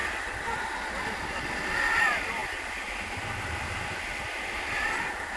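Steady wind rushing over the camera's microphone in flight under a tandem paraglider, a continuous buffeting rumble and hiss.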